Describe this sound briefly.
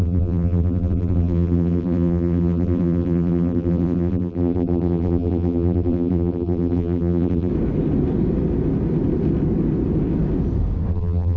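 Loud, steady engine rumble, strongest in the low range.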